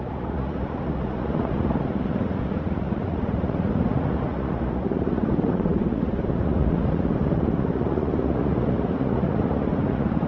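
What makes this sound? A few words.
lava fountain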